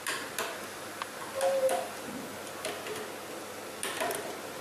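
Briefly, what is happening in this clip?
Plastic hook tool clicking against the plastic pegs of a Rainbow Loom and snapping rubber bands as they are pulled over the pegs: scattered, irregular light clicks.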